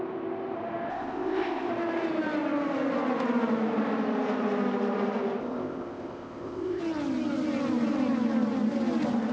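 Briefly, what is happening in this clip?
IndyCar race cars' twin-turbocharged V6 engines running flat out as the field laps the oval.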